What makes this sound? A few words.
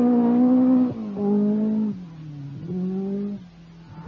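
rally car engine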